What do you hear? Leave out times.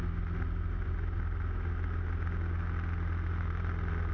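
Light aerobatic plane's piston engine and propeller droning steadily, heard from inside the cockpit.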